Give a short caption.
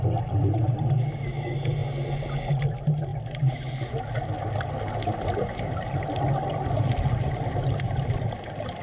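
Scuba diver breathing through a regulator underwater.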